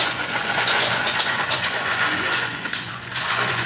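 A plastic bag of shredded parmesan rustling as cheese is shaken out over pasta in a pan and spread by hand: a steady hiss with many short crinkles.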